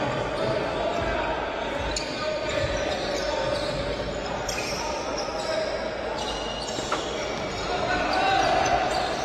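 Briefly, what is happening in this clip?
Live basketball game in a gym: the ball bounces on the hardwood floor and there are occasional sharp knocks.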